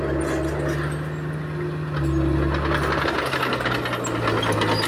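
Komatsu D20P crawler bulldozer's diesel engine running, its speed shifting a couple of times, with a dense rattle of metallic clanks building from about two and a half seconds in.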